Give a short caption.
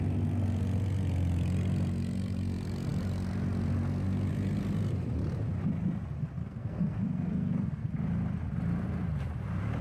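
Quad ATV engines running and revving as the machines churn through shallow water and broken ice.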